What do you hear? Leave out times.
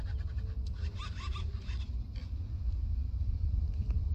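Wind buffeting the microphone, a steady low rumble, with a few faint ticks over it.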